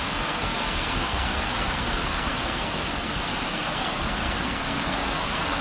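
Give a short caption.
Waves breaking on a sandy beach: a steady, continuous rush of surf.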